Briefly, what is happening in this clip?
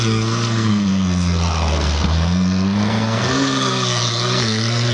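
Lamborghini Aventador S Roadster's V12 idling steadily.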